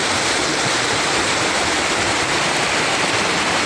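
Mountain stream rushing over rocks, a steady, unbroken sound of flowing water.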